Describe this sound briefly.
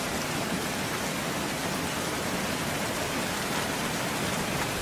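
Steady rainfall, an even hiss of rain that holds level throughout.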